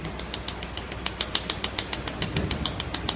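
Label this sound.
laser welder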